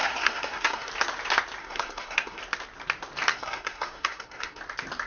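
A room of people applauding, dense at first and thinning to scattered single claps toward the end as the applause dies away.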